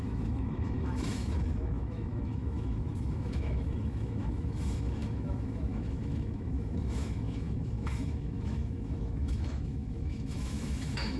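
Cab-interior sound of a Cologne Stadtbahn light-rail car running at street level: a steady low rumble of wheels and motors, with a few sharp clicks and a short hiss near the end as it reaches a stop.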